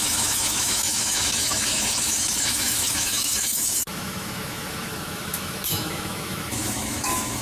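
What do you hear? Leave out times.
Egg frying in hot oil in an aluminium wok, a loud steady sizzle.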